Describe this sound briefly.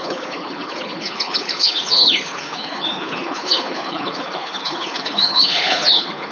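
Common linnet singing: a fast, varied twitter of chirps and trills.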